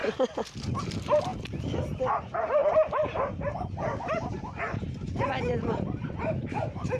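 Several dogs barking over one another, a dense, unbroken run of barks.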